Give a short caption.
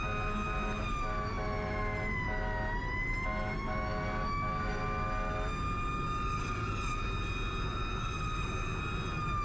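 Fire truck siren wailing in slow cycles, rising quickly, holding.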